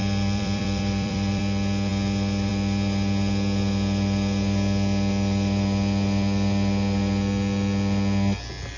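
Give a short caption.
CNC P6 rotary tattoo pen running at 7.5 volts on a 3.6 mm stroke, a steady low buzz with no change in speed.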